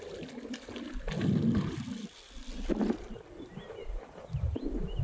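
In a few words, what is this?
fish splash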